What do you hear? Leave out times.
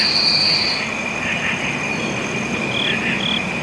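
A chorus of trilling insects.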